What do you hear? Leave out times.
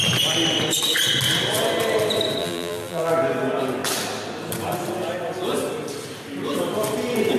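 Woven sepak takraw ball being kicked and bouncing on the hard sports-hall floor, a scatter of sharp knocks, with players' voices calling out, all echoing in the large hall.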